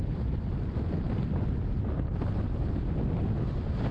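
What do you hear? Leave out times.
Steady rumble of a car driving at road speed: tyre and wind noise, strongest in the low end, holding an even level throughout.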